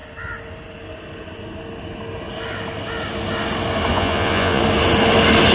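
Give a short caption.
A WAP-7 electric locomotive hauling a passenger express approaches.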